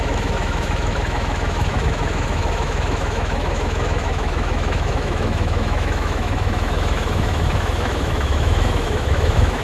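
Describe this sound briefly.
Compact tractor engine running steadily while its front-loader bucket is lowered slowly onto a tire to break the bead.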